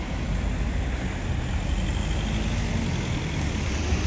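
Steady low rumble of road traffic, with no distinct single event standing out.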